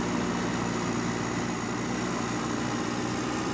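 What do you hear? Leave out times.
JCB backhoe loader's diesel engine revving up in several short surges as the machine moves off.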